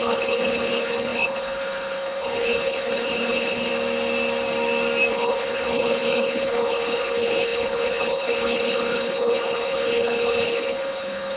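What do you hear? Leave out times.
A CNC router spindle runs with a steady whine while its bit cuts maze channels into a wooden board, under a dust-collection shoe drawing air through its hose.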